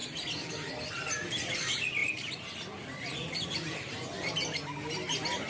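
Many caged small songbirds chirping and twittering at once, a dense overlapping chorus of short high calls.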